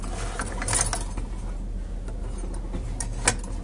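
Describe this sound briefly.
Metal parts of a vintage Turner Plus 2 desk microphone being handled and fitted together.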